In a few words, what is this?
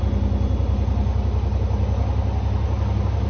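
washing machine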